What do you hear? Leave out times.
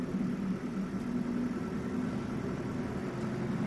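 Bus engine heard from inside the cabin as the bus pulls away.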